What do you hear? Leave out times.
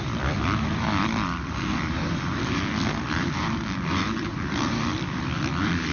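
A pack of motocross bikes racing, several engines buzzing together and revving up and down as the riders go over the jumps.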